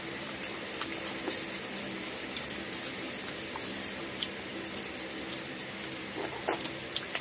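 Eating rice by hand from a banana leaf: fingers mixing rice and curry and mouths chewing, with scattered small clicks and jingles from glass and metal bangles on the wrist.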